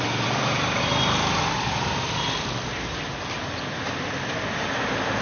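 Road traffic rumble, with a vehicle swelling louder about half a second in and then easing off.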